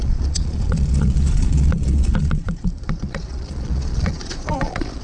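Wind rumbling on the camera microphone and tyres running over a bumpy sandy dirt trail as an electric fat bike is ridden, with scattered rattles and clicks from the bike over the ruts.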